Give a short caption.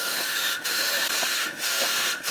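Wood lathe starting up and running with a steady high whine, while a gouge roughs down a spinning bark-covered log with a harsh hissing rasp that pulses regularly.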